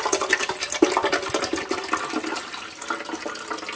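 Keurig descaling solution poured from its bottle into a clear plastic coffee-maker water reservoir, splashing steadily, with a louder splash about a second in and the splashing easing off toward the end.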